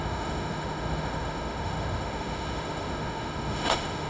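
A golf club striking a golf ball on a full swing: one sharp crack near the end, over a faint steady outdoor background.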